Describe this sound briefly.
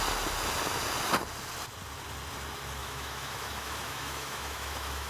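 Ground fountain firework (multi-piece colour fountain) spraying sparks, a steady rushing hiss.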